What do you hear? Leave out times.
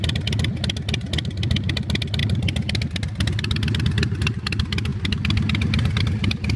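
American Ironhorse chopper's carbureted 111 cubic inch S&S V-twin running through a Vance & Hines exhaust, idling with its rapid firing pulse.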